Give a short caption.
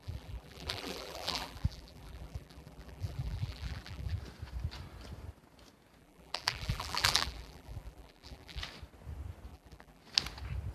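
Dead branches being broken loose by hand and dragged through brush and snow: scattered bouts of cracking and rustling with low thumps and steps in snow, faint and at some distance.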